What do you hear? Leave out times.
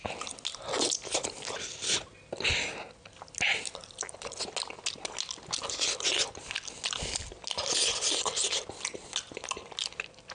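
Close-miked chewing and biting of steamed momos (dumplings), a dense, continuous run of short mouth clicks and smacks.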